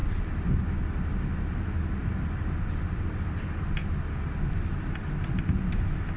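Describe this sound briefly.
Interior of a moving city bus: a steady low drone of engine and road noise, with scattered small rattles and clicks.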